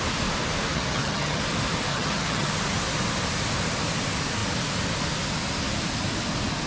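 Waterfall rushing: a steady, even roar of falling water.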